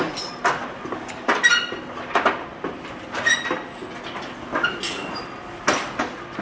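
Footsteps on steel scaffolding stairs and steel deck planks: a metallic clank with each step at a walking pace, several of them ringing briefly.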